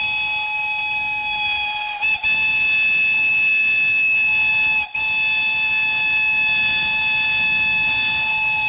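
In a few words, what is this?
steam whistle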